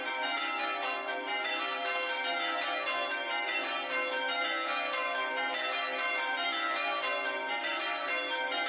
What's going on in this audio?
Soundscapes > Urban
A morning bell ringing recording of a local church. Edited in RX11.